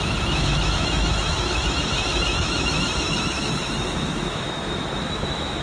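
London Northwestern Railway Class 350 Desiro electric multiple unit pulling away, its traction motors whining in several rising tones that fade about four and a half seconds in, over a steady low rumble of wheels on the rails.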